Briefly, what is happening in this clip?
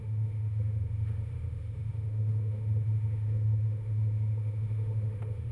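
Steady low rumble on the open deck of a moving passenger ferry.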